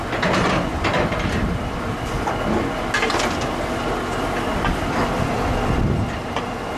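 Metallic clanks and rattles from steel railway hopper wagons, in two bunches about half a second in and near the middle, with lighter knocks later, over a steady mechanical rumble.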